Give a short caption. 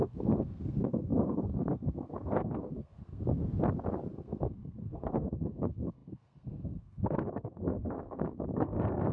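A 2003 Ford Escape's V6 engine runs under load as the SUV climbs through snow, its wheels throwing up snow. Wind buffets the microphone in irregular gusts over it.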